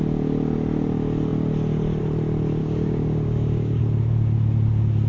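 Yamaha R15 single-cylinder motorcycle engine running steadily while cruising, heard from the rider's seat. About three and a half seconds in, its note grows deeper and slightly louder.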